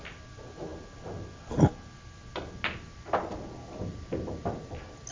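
Pool balls clacking on a pool table: a cue strike, then a run of sharp ball-on-ball and cushion knocks at uneven intervals, the loudest about one and a half seconds in.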